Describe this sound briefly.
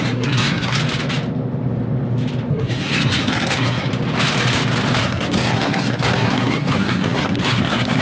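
Heavy-duty aluminium foil crinkling and crackling in uneven bouts as it is folded and crimped around a rack of smoked ribs.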